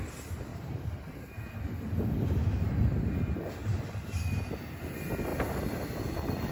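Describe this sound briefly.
Double-stack intermodal freight train's container well cars rolling past at close range: a continuous rumble and clatter of steel wheels on the rails that rises and falls as the cars go by. A few faint, brief high-pitched wheel squeals sound over it.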